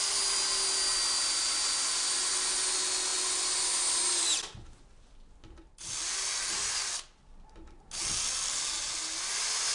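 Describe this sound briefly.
Bosch GSB 18V-21 (GSB 180-LI) 18 V cordless drill driver in first gear driving three 6 × 100 mm wood screws into a timber beam.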